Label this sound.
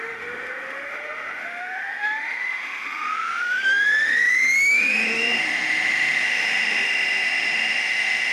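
RC helicopter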